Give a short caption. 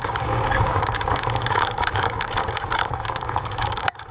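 Mountain bike rolling over a rocky, gravelly dirt trail: tyres crunching on loose stones, with a constant rattle of many small knocks from the bike and handlebar camera mount over a low rumble.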